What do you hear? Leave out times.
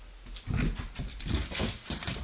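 A Shiba Inu puppy scrambling after a laser dot on a hardwood floor.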